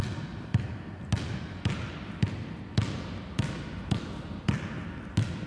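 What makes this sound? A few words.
basketball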